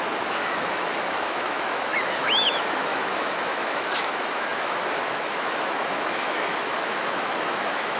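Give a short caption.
Steady rushing of ocean surf breaking on a sandy beach.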